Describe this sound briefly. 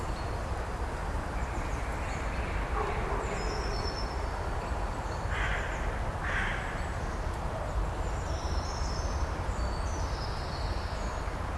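Woodland birds in winter.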